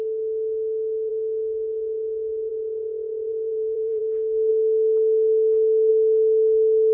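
Steady single-pitch test tone of a television test-pattern broadcast, held unbroken and stepping up in loudness about four and a half seconds in.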